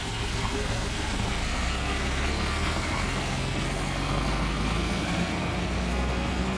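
Diesel engine of an Isuzu Erga city bus pulling away from the stop, running steadily at first, then its low engine note rising slowly from about three seconds in as the bus accelerates.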